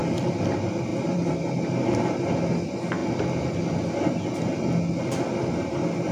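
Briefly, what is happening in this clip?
Steady rumbling of a large aluminium pot of rice and water coming back to the boil on the stove, with a few light knocks of a wooden spoon stirring it.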